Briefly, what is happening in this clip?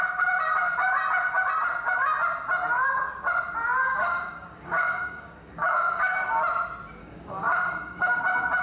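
A handheld goose call blown in a competition calling routine, imitating goose honks. It runs as a fast unbroken string of notes for most of the stretch.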